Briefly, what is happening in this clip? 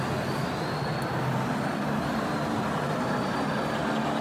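Steady noise of a busy exhibition hall.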